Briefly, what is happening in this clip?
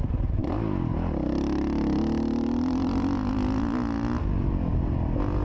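Motocross dirt bike engine heard from the rider's helmet, its pitch rising and falling again and again as the throttle is opened and closed and gears are changed, with several long pulls at high revs. Wind rushes over the microphone.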